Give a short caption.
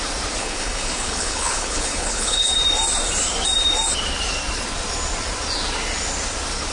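Rainforest ambience: a steady high insect drone.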